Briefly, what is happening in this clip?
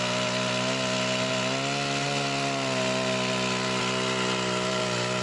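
Large chainsaw in an Alaskan-style chainsaw mill, running at full throttle while ripping a log lengthwise.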